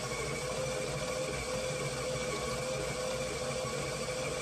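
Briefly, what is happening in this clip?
Electric stand mixer running, beating a stiff cookie dough.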